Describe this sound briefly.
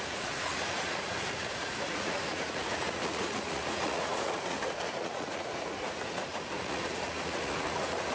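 Freight train of tank cars and boxcars rolling steadily past close by: continuous noise of steel wheels on rail with clickety-clack over the joints.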